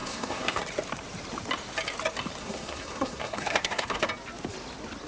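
Stone blocks being handled and hoisted with ropes: irregular clicks, knocks and scraping of stone on stone, with a denser rattle of clatter a little before four seconds in.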